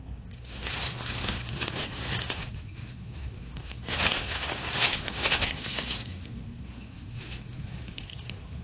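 Dry leaf litter and twigs rustling and crackling as a hand digs into the forest floor to pick a mushroom, in two bursts, the second the louder.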